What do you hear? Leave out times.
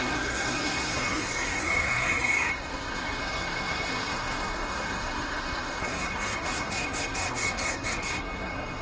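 Busy bus-station street traffic: buses and cars running, with voices in the crowd.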